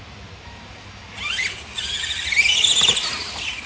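Electric motor of a radio-controlled monster truck whining as it speeds up: after a quiet first second and a half, a high whine rises in pitch and then wavers for about two seconds.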